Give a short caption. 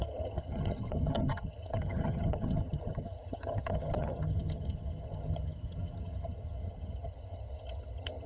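Underwater sound through a speargun-mounted camera's housing: water rushing and rumbling with the diver's swimming movements, and sharp clicks and knocks.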